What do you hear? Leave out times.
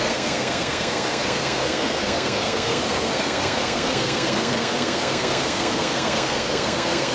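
Steady, even rushing noise like running or falling water, unchanging throughout.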